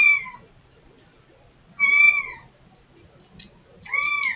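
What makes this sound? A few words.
kitten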